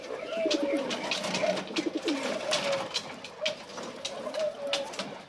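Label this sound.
guinea pig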